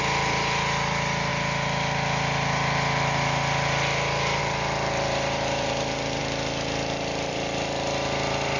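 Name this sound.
pressure washer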